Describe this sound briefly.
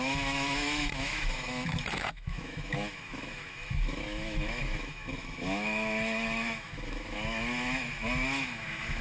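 Dirt bike engine revving up and down through the throttle on a rough trail.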